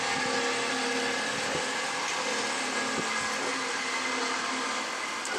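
Steady motor-like whirring hum with a hiss, holding one pitch and easing slightly toward the end, with a few faint clicks.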